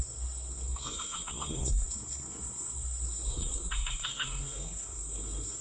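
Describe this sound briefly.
Steady high-pitched drone of jungle insects.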